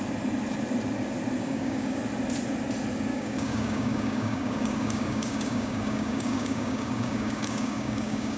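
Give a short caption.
Electric welding arc crackling steadily, with a continuous hum underneath and frequent sharp spatter pops.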